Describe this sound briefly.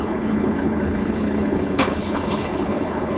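Mercedes-Benz Citaro Facelift city bus engine idling steadily while the bus stands still, a low even hum.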